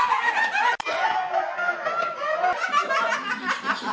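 Young men laughing, in short repeated bursts of voice.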